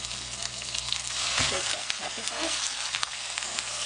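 Raw ground pork and garlic sizzling in a hot frying pan as the meat goes in and is stirred with a metal spoon. The sizzle is steady, growing louder about one and a half seconds in.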